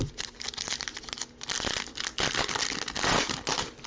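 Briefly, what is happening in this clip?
Foil wrapper of a 2020 Select baseball card pack crinkling and tearing as it is pulled open by hand, in irregular spells of crackling.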